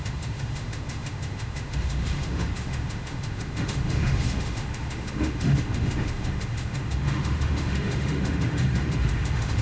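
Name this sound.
railcar engine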